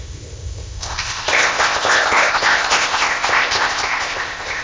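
Audience applauding. The clapping starts about a second in, builds quickly, then slowly fades.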